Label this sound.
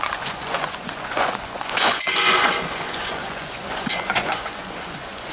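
disc golf basket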